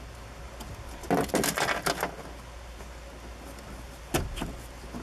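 Keys jangling and small plastic clicks as a key presses the tab and lifts the gray locking lever of an instrument-cluster wiring connector: a quick run of rattling clicks about a second in, then a couple more clicks near the end.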